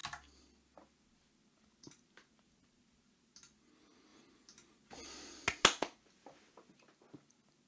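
Irregular clicks from a computer keyboard at the desk, spaced out, with a brief rustle about five seconds in followed by a louder cluster of clicks.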